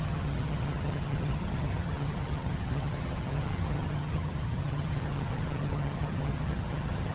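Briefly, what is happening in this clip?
Heavy rain falling in a steady hiss, with wind rumbling on the microphone.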